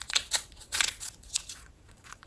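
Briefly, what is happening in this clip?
A Senegal parrot crunching a prawn cracker in its beak: an irregular run of crisp crackles and snaps.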